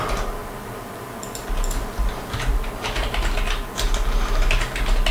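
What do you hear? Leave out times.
Typing on a computer keyboard.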